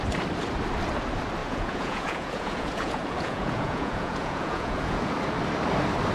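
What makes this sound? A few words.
sea surf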